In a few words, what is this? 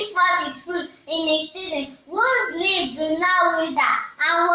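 child singing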